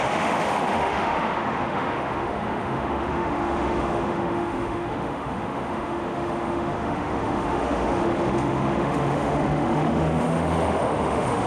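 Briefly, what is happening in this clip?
City street traffic: cars driving along a multi-lane road.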